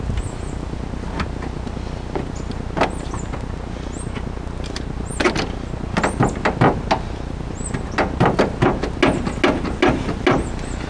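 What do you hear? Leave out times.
Clicks and knocks of hand work in the engine bay of a 1994 Ford Escort GT, with the engine off.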